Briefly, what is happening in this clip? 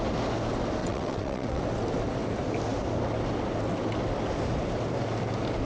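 Outboard-powered center-console boat running through choppy inlet waves: a steady low engine hum under the rush of breaking wake and surf, with wind on the microphone.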